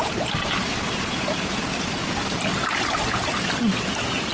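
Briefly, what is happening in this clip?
Water sloshing and splashing around a person wading waist-deep through a shallow muddy stream.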